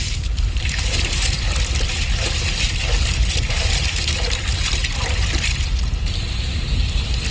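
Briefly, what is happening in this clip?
Water pouring and splashing over cut fish pieces in a metal bowl as they are washed, with a few short breaks, over a low hum.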